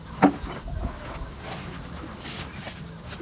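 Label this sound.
plastic bottle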